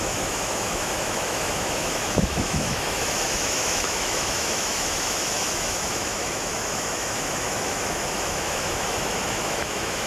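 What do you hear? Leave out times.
Mediterranean surf breaking and washing up a sandy beach, a steady rush of waves with some wind on the microphone.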